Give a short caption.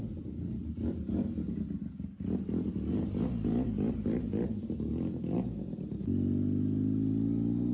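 Motorcycle engine running and revving as the bike is ridden.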